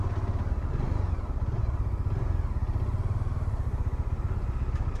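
Motorcycle engine running steadily with an even, low pulse.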